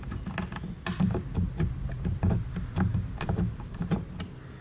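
Hand screwdriver turning a Torx screw to start it into its hole: scattered light clicks and knocks about every half second over low handling rumble.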